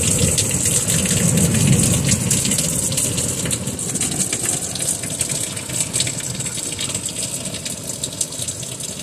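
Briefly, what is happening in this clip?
Freezing rain falling steadily.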